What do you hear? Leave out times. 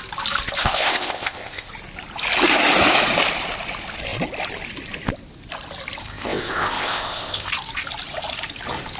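Shallow pond water splashing and sloshing as a wader's hands and thrashing carp churn the surface, with many sharp splashes over a steady slosh.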